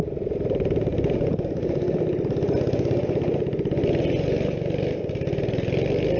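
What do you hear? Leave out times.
Small engine running continuously under way as the vehicle is ridden, its note varying a little with throttle.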